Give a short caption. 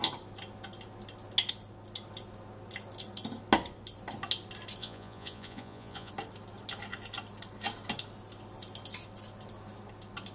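Hot mineral oil in a stainless steel saucepan crackling and popping irregularly.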